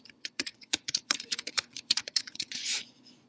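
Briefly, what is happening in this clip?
Typing on a computer keyboard.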